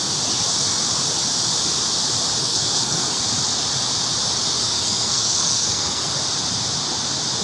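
Steady, high-pitched drone of a cicada chorus, with no breaks, over a faint low rumble.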